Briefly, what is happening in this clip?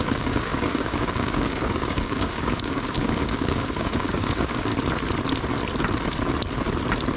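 Steady rain falling, an even hiss of drops that keeps up without a break.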